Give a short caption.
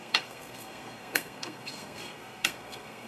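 Kitchen knife trimming the rib bones from an isaki (threeline grunt) fillet and knocking on a wooden cutting board.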